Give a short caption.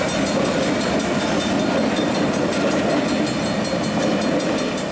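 Wisconsin Central diesel freight train passing: the locomotive's engine running and the cars rolling over the rails.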